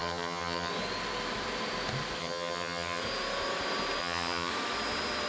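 SkyVac industrial gutter-cleaning vacuum running at full suction just after switch-on, its motor whine climbing for the first moment and then holding a steady pitch over a loud rush of air. The hose is sucking onto a 5 kg stack of pasta and cereal bags to lift them.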